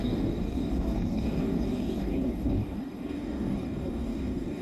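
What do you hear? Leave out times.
Alstom Citadis tram running with a steady rumble.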